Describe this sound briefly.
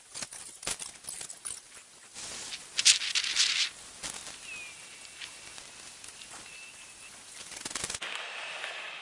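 Black plastic sheeting crackling and rustling as it is spread and shifted over the bed.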